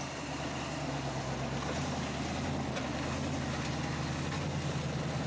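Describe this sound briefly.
Rock bouncer buggy's engine running and revving up and down with the throttle as it crawls over boulders.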